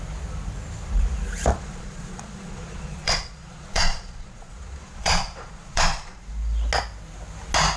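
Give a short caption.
Sharp knocks of a metal rammer packing soil into a paper firework tube to form a hard, compacted plug. A few light taps come first.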